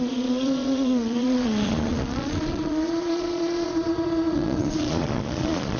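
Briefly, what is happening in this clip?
Armattan Tilt FPV quadcopter's motors and propellers whining at a steady pitch while it hovers.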